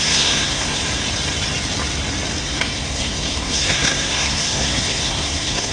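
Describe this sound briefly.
Marinated chicken pieces sizzling in a hot frying pan as they are laid in with tongs.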